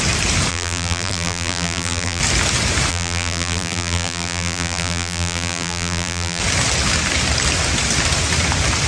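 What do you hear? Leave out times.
Steady light rain falling on a forest lake, a faint even hiss dotted with the ticks of individual drops.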